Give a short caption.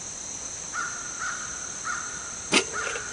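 Steady high insect chirring from crickets.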